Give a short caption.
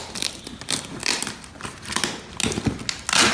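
A cardboard shipping box being opened by hand: a knife slitting the packing tape, the tape peeling and tearing off, and the box knocked and shifted, giving scattered knocks, scrapes and crackles.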